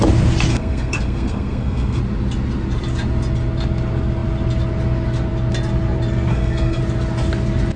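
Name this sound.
luggage bin lid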